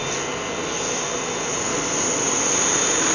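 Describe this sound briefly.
Abrasive sanding the inside of a spalted beech bowl spinning on a variable-speed woodturning lathe: a steady hiss over the lathe's hum, growing brighter and easing off in stretches as the pressure changes, with a few short clicks.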